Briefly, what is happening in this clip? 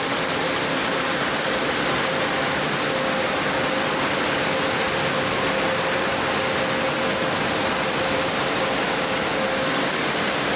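Washworld Profile MAX in-bay automatic car wash running.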